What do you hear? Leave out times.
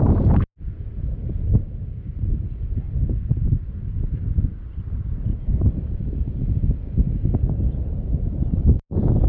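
Wind buffeting the microphone of a camera outside a moving vehicle's window, a loud low rumble with gusty streaks.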